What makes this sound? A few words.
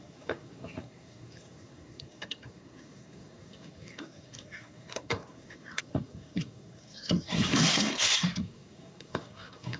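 power ratchet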